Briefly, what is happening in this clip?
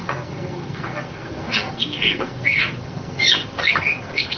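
Caged songbird calling steadily in quick runs of sharp, sparrow-like chirps and short rattling trills.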